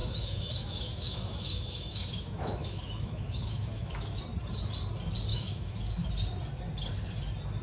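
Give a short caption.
Finches chirping: many short, high peeps and tweets.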